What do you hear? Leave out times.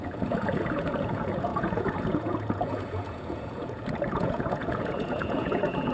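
Scuba diver breathing through a regulator underwater.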